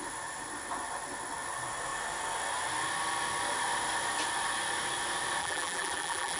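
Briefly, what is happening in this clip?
Old drill-press mill spindle, running on its original SKF roller bearings, spun up to high speed by its variable-frequency drive: a whir that builds and rises in pitch.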